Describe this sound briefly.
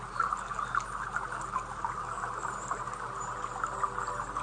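Insects chirping in a steady, dense chorus, with a few faint short high whistles now and then.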